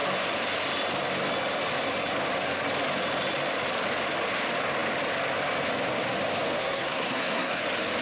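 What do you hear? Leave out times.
Sikorsky CH-53 heavy-lift helicopter running on the ground, its turbine engines and main and tail rotors turning at a steady loud level. A faint high turbine whine sits over the rotor noise.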